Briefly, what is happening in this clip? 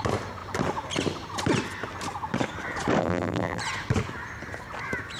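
Basketball bouncing on a concrete court and players' footsteps, a run of sharp, irregular thuds.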